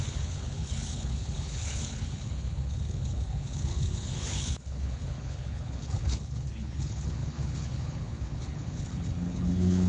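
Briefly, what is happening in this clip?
Engine and road noise inside the cab of a 1994 Suzuki Carry 1000 driving on a wet road.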